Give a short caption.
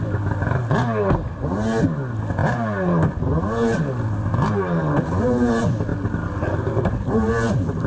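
Stand-up jet ski engine revving up and down over and over.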